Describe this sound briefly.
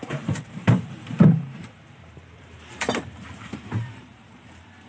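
Refrigerator's plastic drawer and freezer-compartment flap being opened and handled.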